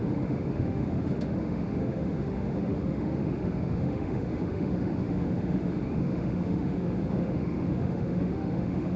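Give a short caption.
Steady, low in-cabin drone of an Airbus A319 jet airliner on descent: engine hum and rushing airflow heard from a window seat over the wing, unchanging throughout.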